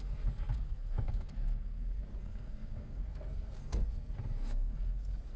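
Jeep Rubicon's engine running low as it crawls slowly over rock, heard from inside the cabin as a steady low rumble. Scattered sharp knocks sound throughout, loudest about three and a half seconds in.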